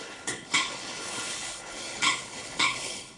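Handling sounds: cloth rustling and four short, sharp knocks as hands press and move over a person's back and arm on a padded leather couch.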